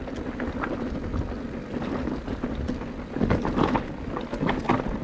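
Electric mountain bike rolling over a rocky dirt trail: tyres crunching on stones and the bike rattling, an uneven run of clicks and knocks, strongest a little past the middle.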